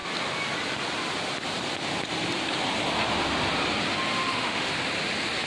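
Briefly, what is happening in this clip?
Steady rush of a tall tiered waterfall, Ravana Falls, water pouring down its rock steps.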